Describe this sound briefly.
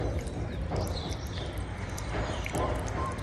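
Cat eating wet food close up.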